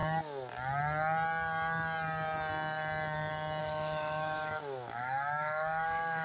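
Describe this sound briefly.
Stihl 070 chainsaw, a big single-cylinder two-stroke. It gives a string of short, uneven revs.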